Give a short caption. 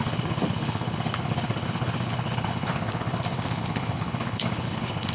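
A small engine idling steadily.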